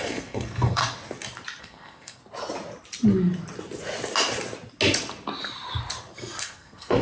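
Eating by hand: fingers squishing and mixing rice with chicken curry on plates, with chewing and lip smacks. The noises are irregular, with several sharp smacks among them.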